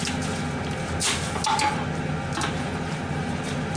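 Dishes and utensils in a kitchen sink being moved: a few short clatters and a clink that rings briefly, a little under halfway in, over a steady low hum.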